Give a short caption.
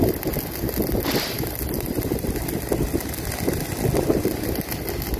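Electric arc welding on the steel axle.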